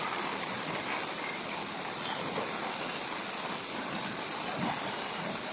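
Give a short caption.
Steady rain falling during a summer thunderstorm, heard through a Ring security camera's microphone.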